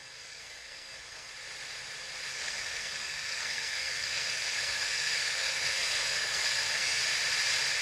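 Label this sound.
wind noise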